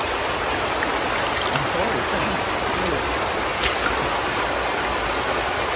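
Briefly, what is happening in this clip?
Shallow river water flowing over rocks: a steady rushing babble, with a few faint clicks.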